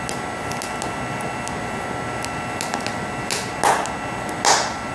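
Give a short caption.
Wood fire burning in a BioLite camp stove, crackling with irregular sharp pops and a few louder snaps, over a steady hum.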